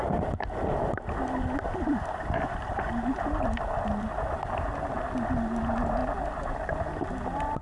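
Underwater sound picked up by a camera held below the surface in shallow sea water: a muffled steady water noise with scattered sharp clicks and short, low wavering tones.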